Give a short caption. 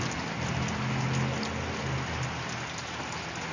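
Steady rain falling.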